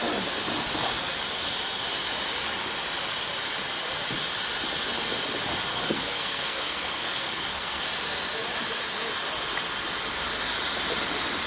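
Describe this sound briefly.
Steady, loud hiss of steam escaping from standing steam locomotives.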